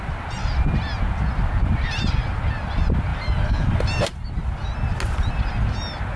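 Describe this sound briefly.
Golf iron striking a ball off a driving-range mat.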